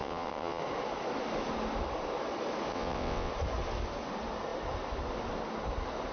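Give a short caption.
JR East E231 and E233 series electric trains coupled together, pulling out and gathering speed.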